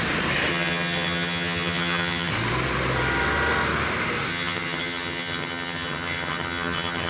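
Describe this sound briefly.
Road traffic: a steady hum of passing cars and motorbikes.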